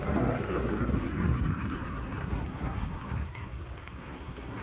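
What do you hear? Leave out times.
Bicycle tyres crunching over a loose gravel trail while riding.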